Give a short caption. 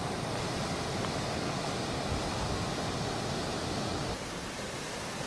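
Ocean surf breaking and washing over rocks.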